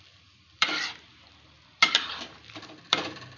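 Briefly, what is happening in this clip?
Spatula stirring through fish and tomato broth in a wok: about four sharp scraping strokes against the pan, with a faint simmer between them.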